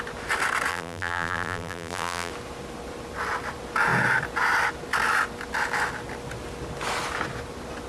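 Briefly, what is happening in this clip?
Black felt-tip marker drawing on a paper plate.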